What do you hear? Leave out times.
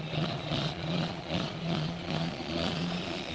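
Engine of a super stock pulling tractor idling steadily, with a high whistle over the low hum.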